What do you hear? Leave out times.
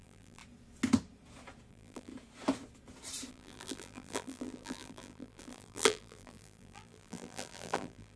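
Clear plastic card holders and a small cardboard card box being handled and set down on a table: a string of sharp clacks and knocks.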